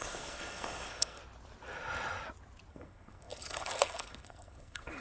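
Water splashing and trickling in three short bursts beside a kayak as a hooked fish is brought to the surface, with a couple of sharp clicks.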